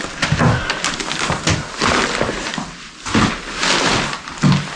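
Irregular footsteps and scuffs on a floor strewn with rubble and debris, about six or seven uneven steps.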